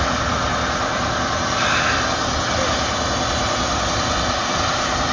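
Steady drone of a boom-truck crane's diesel engine running as the crane lifts a wooden roof truss.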